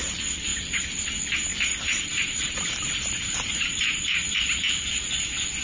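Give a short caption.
Night insect chorus.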